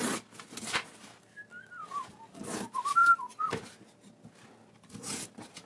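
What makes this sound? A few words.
utility knife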